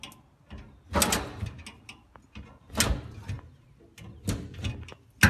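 Hand lever winch (come-along) being ratcheted to haul a boat's old fuel tank up out of its foam bed: irregular metallic clicks and clanks, with three louder strokes, the last near the end the loudest.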